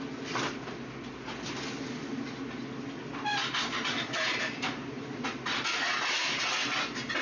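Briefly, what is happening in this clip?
A steady low mechanical hum runs throughout.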